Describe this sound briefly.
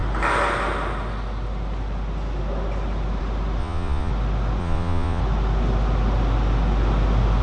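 Table tennis ball clicking off the paddles and the table in short bursts of rally.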